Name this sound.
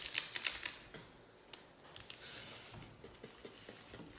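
sauce packet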